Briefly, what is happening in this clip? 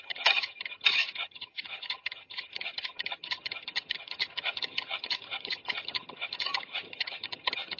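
Handling noise from an action camera strapped to a moving dog's vest: dense, rapid rustling and clicking as the dog's fur and the harness rub and knock against the camera.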